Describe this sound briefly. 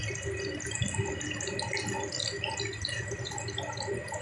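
Gram-flour pakoras deep-frying in hot ghee: a steady sizzle and bubbling full of small crackles, with a spoon stirring through the pot a few times.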